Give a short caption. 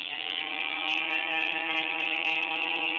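Gas string trimmer's two-stroke engine running at high speed.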